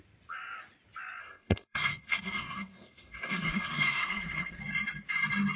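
A crow caws twice. Then a knife scrapes steadily around the rim of a large metal tray of dried kaymak (clotted cream), loosening the set cream from the edge, for the last four seconds or so.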